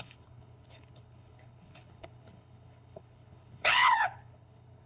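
A small dog whines once, a short rising-and-falling whine about three and a half seconds in, over faint small clicks of the dog licking and snuffling at close range.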